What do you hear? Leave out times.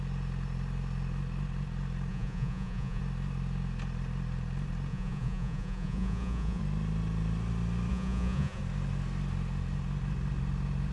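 Yamaha YZF-R6 (RJ15) 600 cc inline-four engine from the rider's seat.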